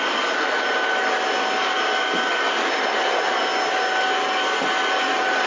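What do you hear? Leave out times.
Cordless stick vacuum cleaner running steadily, with a high motor whine over its suction noise, as it is pushed over the wood floor and rug.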